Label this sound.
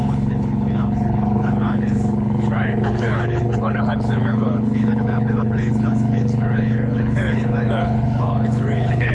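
boat engine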